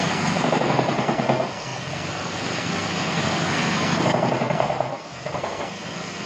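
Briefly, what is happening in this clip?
Pezzolato PTH 40.70 MULTICUT drum wood chipper, PTO-driven by a tractor, chipping logs: a loud, steady chipping noise over the tractor engine working under load.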